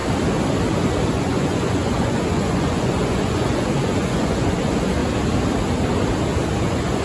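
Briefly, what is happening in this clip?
Glacial meltwater river rushing as whitewater through a narrow rock gorge, a loud, steady, unbroken rush of water.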